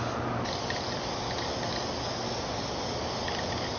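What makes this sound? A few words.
spray paint can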